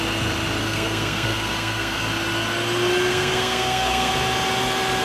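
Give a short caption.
Isuzu water tanker truck running its pump and roof water cannon: a steady mechanical whine over a rushing spray.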